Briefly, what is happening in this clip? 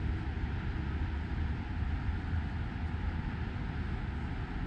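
Continuous road traffic on a multi-lane city avenue, a steady rush of passing cars and tyre noise.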